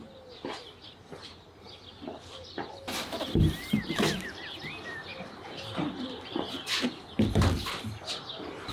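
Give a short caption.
Outdoor ambience of birds chirping, with scattered knocks and clatter.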